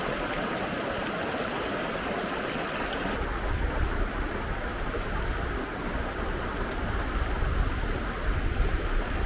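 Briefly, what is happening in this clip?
Shallow Bright Angel Creek running over rocks in small riffles: a steady rush of water.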